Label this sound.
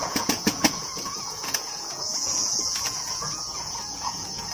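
insects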